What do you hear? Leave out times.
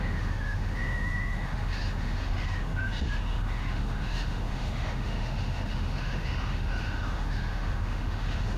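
Boat outboard motors running with a steady low rumble.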